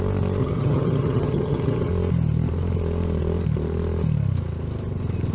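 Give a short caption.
Kawasaki Z125 Pro's single-cylinder 125cc four-stroke engine running under way on a dirt track, its pitch rising and falling several times with throttle and gear changes.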